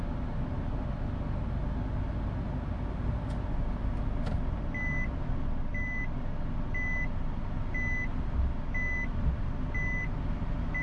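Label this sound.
car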